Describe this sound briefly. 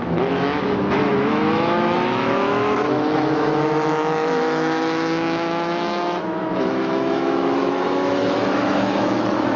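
Historic racing car engines accelerating hard, their pitch climbing and dropping back with each upshift, several cars passing one after another.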